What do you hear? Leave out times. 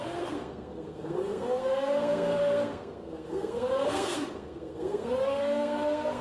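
Toyota TS010's naturally aspirated 3.5-litre V10 racing engine warming up, the throttle blipped again and again so the revs rise sharply and drop back.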